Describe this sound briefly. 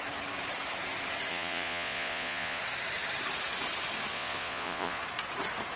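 Hawker Hurricane's Rolls-Royce Merlin engine throttled back as the fighter lands and rolls out on grass, heard at a distance as a steady, even hiss and rumble.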